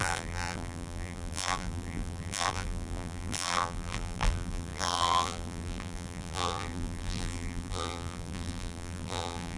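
A man breathing hard from exertion: a run of heavy, gasping breaths, loudest in the first half and fading to softer breaths later. There is one sharp tap about halfway through.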